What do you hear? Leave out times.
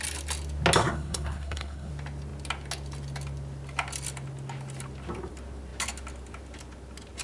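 Scattered small metallic clicks and clinks as a GFCI receptacle and its stiff copper wires are handled and a loose terminal screw is tightened back onto the black wire.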